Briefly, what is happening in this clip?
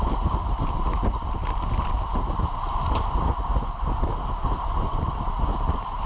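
Steady wind rush and road rumble on the microphone of a bicycle-mounted action camera, riding at about 28 mph.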